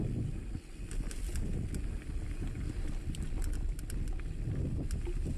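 Mountain bike riding over a dirt singletrack: a steady low rumble of the tyres on dirt with wind buffeting the microphone, and scattered sharp clicks and rattles from the bike.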